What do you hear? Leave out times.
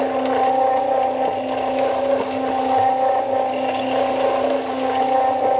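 Cement mixer running, heard from inside its turning drum: a steady motor hum at one fixed pitch over the continuous churn of wet concrete tumbling against the drum wall.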